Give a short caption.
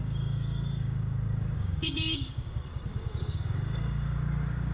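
Scooter pulling away and riding at low speed through city streets, its engine and the wind and road noise making a steady low rumble.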